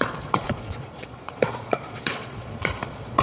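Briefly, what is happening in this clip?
Pickleball rally.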